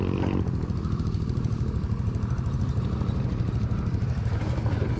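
Yamaha Raptor 700R ATV's single-cylinder engine idling steadily.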